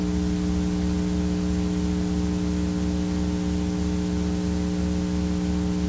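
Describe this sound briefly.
Steady electrical mains hum: several unchanging tones stacked over a faint hiss.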